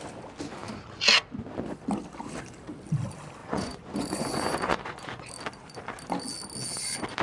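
Choppy water slapping and knocking against the hull of a small fishing boat in irregular splashes. A thin high whir comes in twice in the middle.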